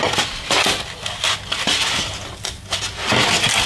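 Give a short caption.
Craft knife with a dull blade slicing through foam board: scratchy, crunching scrapes broken by irregular sharp clicks as the blade drags and snags through the board.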